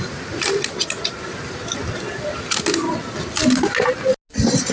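Kitchen knife slicing okra pods into rounds on a plastic tray: short, sharp clicks in small irregular clusters as the blade cuts through and taps the tray.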